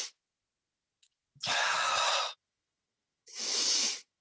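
A woman's audible breaths, paced with each pull of a Pilates reformer's straps. There are three in all: a short one at the start, the loudest about two seconds in, and a softer one near the end.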